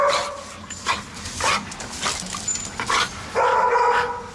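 Adult male Dalmatian giving loud held whining cries, one right at the start and a longer one about three and a half seconds in, with short yips between.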